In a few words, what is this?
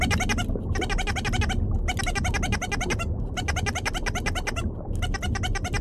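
duckling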